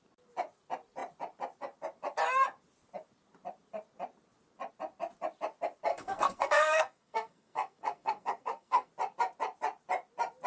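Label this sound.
chicken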